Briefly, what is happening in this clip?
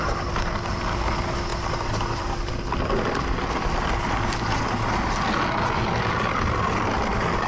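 Steady hissing rush of a hose-fed spray wand spraying liquid along the edge of a marble paver pool deck.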